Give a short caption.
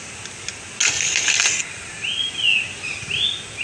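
A bird calling over and over in short rising-and-falling chirps.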